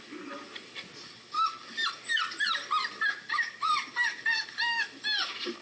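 Newborn puppies crying, played through a laptop speaker: a quick run of high whimpering cries, about three a second, starting about half a second in and stopping near the end.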